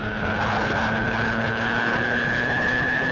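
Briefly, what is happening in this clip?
Brushless electric motor and pusher propeller of a HobbyKing Sky Eye FPV plane, heard from the onboard camera in flight: a steady whine over air noise.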